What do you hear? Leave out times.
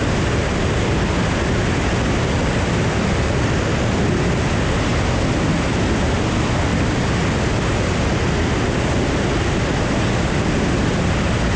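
Cirrus SR22 single-engine plane in flight: a loud, steady rush of propeller, engine and airflow noise blended together, with no change in pitch or level.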